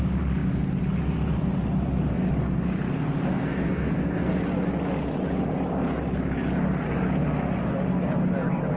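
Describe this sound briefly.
Four North American T-6 Texans' Pratt & Whitney R-1340 radial engines at takeoff power, a loud steady propeller drone as the formation rolls and climbs.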